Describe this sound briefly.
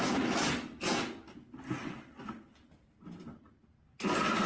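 Small cordless one-handed reciprocating saw cutting through a plastic bucket, running in many short bursts that start and stop.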